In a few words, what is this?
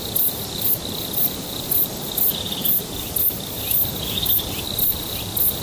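cricket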